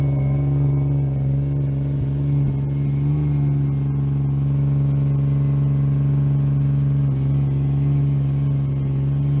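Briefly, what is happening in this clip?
Single-turbo Nissan VQ35DE V6 of an Infiniti G35 running on a chassis dyno, held at a steady speed with a steady drone that swells briefly a few times.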